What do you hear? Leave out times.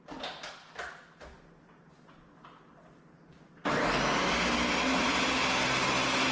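A few light knocks.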